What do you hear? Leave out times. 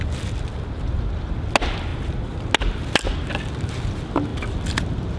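Small axe striking and splitting a dry elm log: about eight sharp wooden knocks at irregular intervals, over a steady low rumble.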